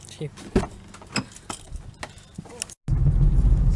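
A string of sharp clicks and knocks as a Ford Ka's door handle is worked and the door opened. After a sudden cut about three seconds in, a loud steady low rumble of the small car driving, heard from inside the cabin, takes over.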